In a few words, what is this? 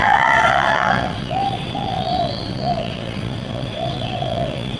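rooster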